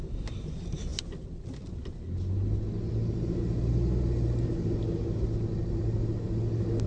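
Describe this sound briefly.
A 4WD's engine running as it drives along a sandy desert track, a steady low drone heard from inside the cabin.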